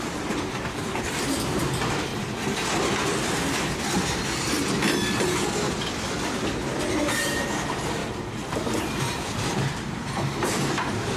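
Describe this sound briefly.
Freight cars rolling past close by: a steady rumble of steel wheels with clickety-clack over rail joints and a few brief wheel squeals.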